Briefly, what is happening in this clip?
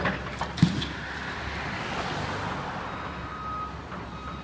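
A Caterpillar hydraulic excavator's engine running steadily while it pulls down a timber-framed building, with irregular cracks, crashes and clatter of splintering wood and falling debris.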